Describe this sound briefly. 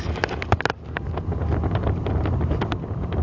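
Car interior noise heard from a passenger seat: a steady low rumble of engine and tyres on the road.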